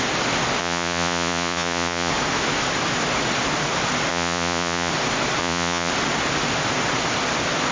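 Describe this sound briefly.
Ennistymon Cascades, a wide, low stepped waterfall on the Cullenagh River, in flood after heavy rain: brown floodwater pouring over the rock ledges with a steady, even rush of water.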